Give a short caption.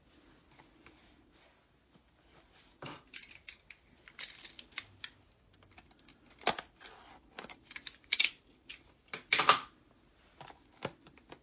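A small cardboard box being handled and opened by hand: irregular rustling, scraping and tearing of card and seals.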